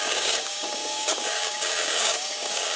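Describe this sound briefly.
Electric drill running, spinning a wooden disc in its chuck while a chisel scrapes it, with a steady gritty scraping of wood; the motor's pitch rises and settles again several times as the trigger is worked.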